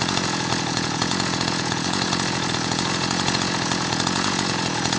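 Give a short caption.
Dolmar 120si two-stroke chainsaw running at idle, steady.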